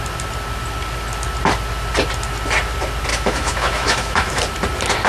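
Irregular clicking and tapping of a computer's controls, about a dozen sharp clicks over some four seconds, starting about one and a half seconds in. A faint steady high tone hums behind them.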